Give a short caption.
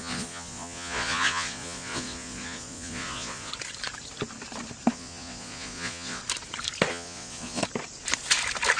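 Shallow muddy water sloshing and splashing in irregular bursts as a plastic basket is scooped through it and hands work the mud.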